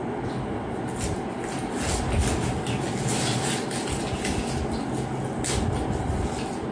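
Steady low room hum, with soft rustling of paper wrappers and eating sounds as egg rolls are unwrapped and bitten, including a few short crisp rustles.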